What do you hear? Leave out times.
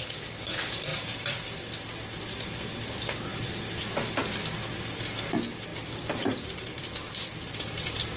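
Chopped garlic frying in oil in a stainless steel wok.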